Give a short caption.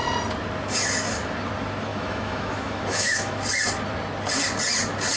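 Tamiya 1/14 Mercedes-Benz Actros RC truck's sound unit.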